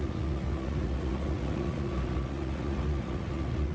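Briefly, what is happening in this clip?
KMT dual RoboTrim six-axis robotic trim router cell running: a steady, loud machine hum with one constant tone over a low rumble, and a fainter higher tone that wavers slightly as the robot arms move.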